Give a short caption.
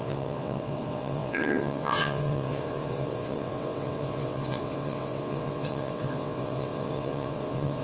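Washed plastic exhaust fan parts being dried and handled at a stainless steel sink: a handful of separate knocks and clatters as the pieces bump the sink and each other, over a steady hum.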